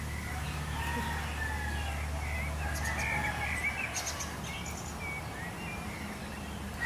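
Birds chirping in short scattered calls, with a rooster starting to crow about seven seconds in.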